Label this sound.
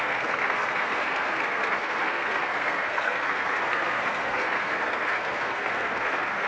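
applause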